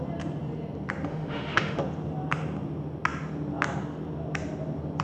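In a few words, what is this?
slime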